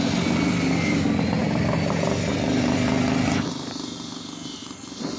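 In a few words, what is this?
engine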